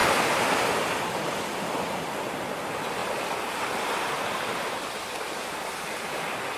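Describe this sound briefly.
Rushing water of a waterfall.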